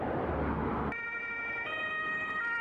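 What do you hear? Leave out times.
Mercedes Sprinter ambulance pulling out, first a noisy rumble of the vehicle.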